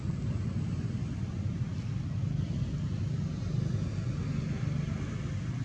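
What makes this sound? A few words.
background noise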